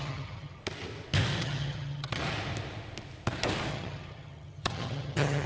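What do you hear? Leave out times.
Volleyballs being hit and bouncing on a hardwood gym floor.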